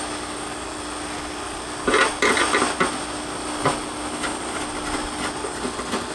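Short clusters of clicks and light knocks from a screwdriver and the plastic housing of an outdoor LTE radio unit being handled while it is taken apart. The clicks come in a few bursts over the second half, over a faint steady hum.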